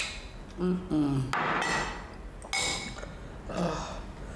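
A metal spoon and a white ceramic sauce boat clink against a china plate as sauce is poured and scraped out: a sharp ringing clink at the start and another about three seconds in. A short hummed vocal sound comes about a second in.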